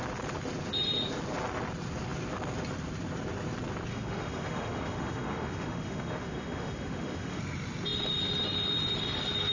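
Road traffic heard from a moving vehicle: a steady, loud rumble of engines and tyres with wind rushing over the microphone. A thin, high steady tone sounds briefly about a second in and again from about eight seconds in.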